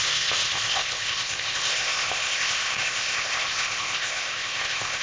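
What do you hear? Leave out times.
Marinated beef slices sizzling in hot oil in a frying pan, with scattered small pops, as the meat is pushed around with a spatula.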